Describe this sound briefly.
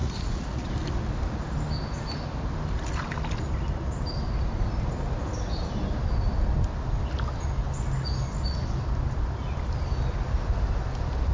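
Creekside ambience: a steady low rumble with small birds giving short high chirps now and then.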